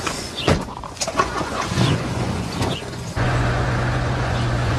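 A car door shuts with a sharp thud about a second in, among some handling and shuffling. At about three and a half seconds the sound cuts to a vehicle engine running with a steady low hum.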